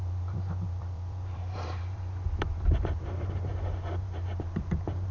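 Steady low hum under scattered clicks and knocks of hand handling, with one dull thump about three seconds in, as a hand reaches toward the laptop's built-in microphone.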